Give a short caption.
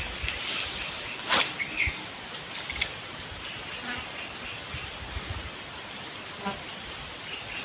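A steady, high-pitched insect chorus.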